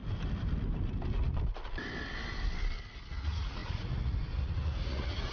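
Wind buffeting the microphone in a heavy low rumble, with an Alta electric dirt bike's motor on a sand paddle tire heard as a thin high whine that comes in about one and a half seconds in as the bike spins through the sand.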